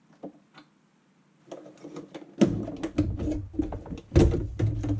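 Plastic clicks and rattling as the brush guard is unclipped and the brush roll lifted out of the underside of a Neato Botvac robot vacuum. Two faint clicks come first, then from about two seconds in a run of sharp knocks and clatter, two of them louder than the rest.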